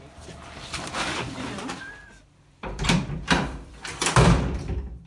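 A door being thrown open, with several sudden loud bangs and knocks; the loudest comes about four and a half seconds in.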